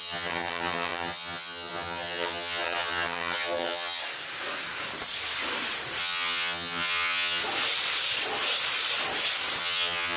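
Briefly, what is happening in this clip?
Self-serve car wash pressure wand spraying a steady, hissing jet of soapy water onto a car's body panels.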